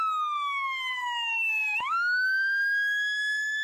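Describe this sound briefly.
SAMU ambulance motorcycle siren on its wail setting. It sounds continuously, each cycle sweeping quickly up in pitch, cresting.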